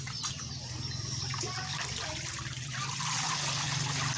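Water splashing and trickling as catfish fry are scooped from a tarpaulin pond with a plastic colander; the trickle grows louder in the last second or so as water drains out through the colander's holes. A steady low hum runs underneath.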